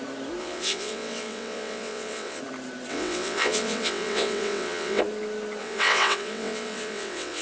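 Broom and plastic dustpan knocking against a mud floor during sweeping: one sharp knock a little past the middle and a short clatter of several hits near the end. A faint steady hum that dips in pitch now and then runs underneath.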